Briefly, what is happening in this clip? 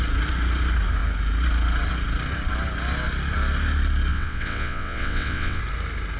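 Motocross bike engine running as the bike rides a dirt track, its pitch rising and falling with the throttle, under heavy wind rumble on the microphone.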